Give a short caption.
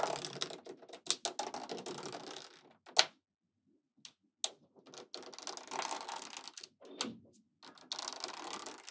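Small neodymium magnetic balls clicking as they snap together: a quick run of sharp clicks.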